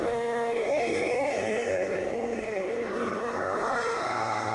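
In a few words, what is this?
chainsaw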